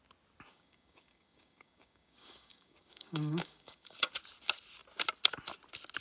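Wet clicking and smacking of a person chewing a piece of raw camel meat that is hard to chew down, in irregular clicks through the second half after a quiet stretch, with a short hummed "mm" just before them.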